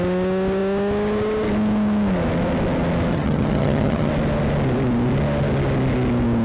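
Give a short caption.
Engine of the vehicle carrying the camera, close and loud.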